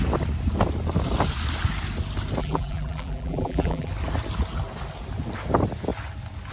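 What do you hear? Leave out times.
Wind buffeting the microphone: a steady low rumble broken by irregular gusty knocks.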